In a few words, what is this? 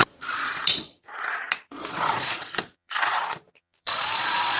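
drawer slide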